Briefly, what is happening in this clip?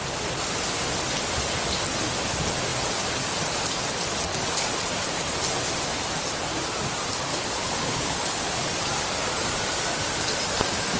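Heavy monsoon-season rain falling steadily.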